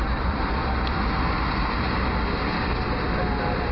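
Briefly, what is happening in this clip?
Metro train running: a steady rumble and rush of wheels and air, with a faint whine that slowly falls in pitch.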